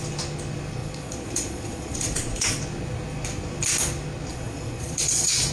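Tiger prawn shell crackling as it is peeled off by hand: short, faint crackles in a few clusters, the loudest about three and a half seconds in and again near the end.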